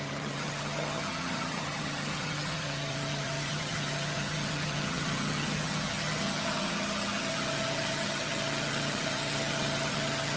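Gas engines on a pressure-washing trailer running steadily at a constant speed, a steady mechanical hum that swells a little for a few seconds midway.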